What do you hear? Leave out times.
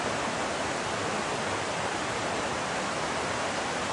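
Mountain stream rushing over rocks, a loud, steady noise of running water.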